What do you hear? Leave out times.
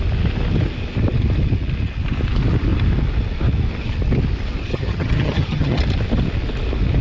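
Wind buffeting a camera microphone over a continuous low rumble and rattle from a mountain bike riding a trail, rising and falling in loudness.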